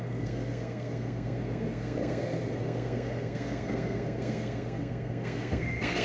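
Steady low hum and background noise of an indoor hockey rink during play, with no words. Near the end a louder rush of noise comes in.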